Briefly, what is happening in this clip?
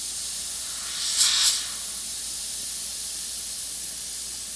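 Iwata HP-CS Eclipse gravity-feed airbrush spraying opaque yellow paint: a steady high air hiss.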